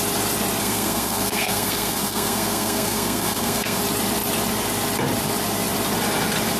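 Sliced beef and onions sizzling steadily in a skillet on a turned-down burner. There are a few light clicks of a utensil, and a sharper knock a little past halfway as the emptied bowl is set down on the stovetop.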